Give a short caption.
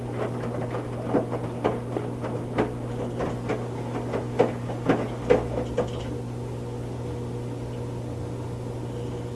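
Electrolux EFLS527UIW front-load washer in the wash tumble with a heavy wet moving blanket. Water splashes and the load knocks irregularly in the drum over a steady motor hum.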